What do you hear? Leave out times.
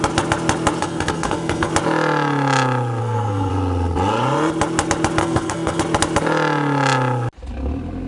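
Mazdaspeed 3's turbocharged 2.3-litre four-cylinder, breathing through a catted downpipe and a non-resonated Magnaflow catback exhaust, revved while stationary.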